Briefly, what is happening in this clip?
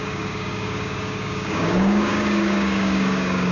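Ford F-150 Saleen S331's naturally aspirated 5.4-litre V8 being revved repeatedly over idle, heard at its side-exit exhaust.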